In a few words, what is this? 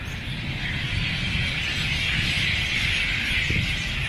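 birds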